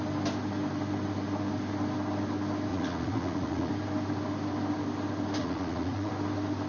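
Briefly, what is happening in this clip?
Beko front-loading washing machine running a cotton wash: a steady motor hum as the drum turns the laundry.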